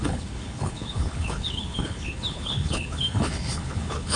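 Small birds chirping faintly in short high notes over a low steady outdoor rumble. Near the end come two short, louder swishing sounds a fraction of a second apart.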